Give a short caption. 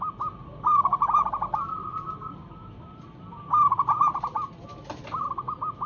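Zebra dove (perkutut) cooing.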